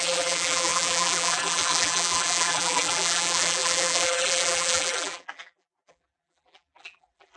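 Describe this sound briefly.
Makita UC4041A 1,800 W electric chainsaw running and cutting through wood.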